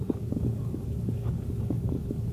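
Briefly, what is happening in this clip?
Jet airliner cabin noise while rolling on the runway: a steady low engine and rolling hum, with light irregular knocks and rattles from the cabin as the aircraft runs over the pavement.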